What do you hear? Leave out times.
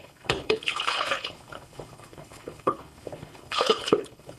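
Blended cornmeal mixture poured into a saucepan of water and stirred with a wire whisk: liquid sloshing and splashing, with the whisk clicking against the pot.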